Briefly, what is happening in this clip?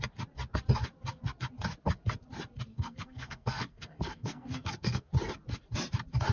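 Wooden spatula scraping and stirring dry curry powder and ground black pepper around a frying pan in rapid back-and-forth strokes as the spices are dry-roasted.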